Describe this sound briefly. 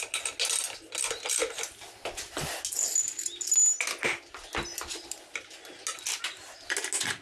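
Hand ratchet wrench clicking in quick bursts of strokes on a socket and extension as bolts are turned, with a few metal clinks from the tools.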